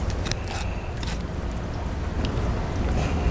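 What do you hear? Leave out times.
Fillet knife slicing a mahi-mahi fillet off the backbone, with a few faint wet clicks, under a steady rushing noise with a low rumble.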